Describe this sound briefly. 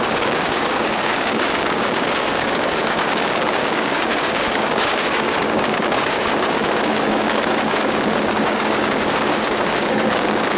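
Offshore powerboats running flat out side by side: a loud, steady engine drone over rushing water and spray, with wind buffeting the microphone.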